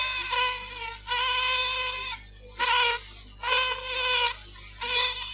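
Bee buzzing, a high buzz that comes in about five bursts of half a second to a second, with short breaks between them.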